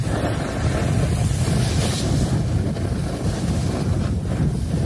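Wind buffeting a handheld phone's microphone: a steady, loud low rumble with a lighter hiss above it.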